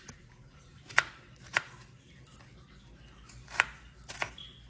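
Kitchen knife cutting strawberries on a cutting board: a handful of sharp, single knocks as the blade meets the board, irregularly spaced, with quiet between.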